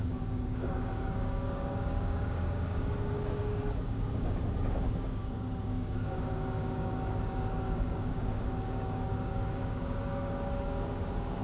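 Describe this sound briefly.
MAN NL202 diesel city bus idling at a standstill.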